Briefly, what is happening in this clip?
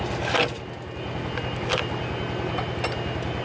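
Cement mixer running with a steady low engine drone while wet concrete slides down its chute.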